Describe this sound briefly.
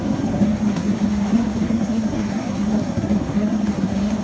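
Stainless-steel peeling machine running with a steady low hum and rumble.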